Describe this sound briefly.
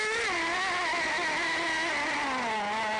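O.S. 21 RXM nitro glow two-stroke marine engine of an RC model power boat running flat out, heard from on board the boat: a loud, steady high-pitched drone.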